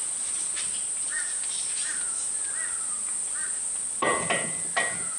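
A few sharp metal clinks and knocks, about five in the last second and a half, as the cylinder barrel block of an Ariel Square Four engine is worked down over its ring-clamped pistons. Under them runs a steady high-pitched insect drone, with faint bird chirps midway.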